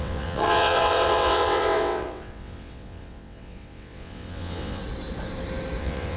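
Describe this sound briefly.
Norfolk Southern diesel locomotives running light through a grade crossing. The lead unit's air horn sounds.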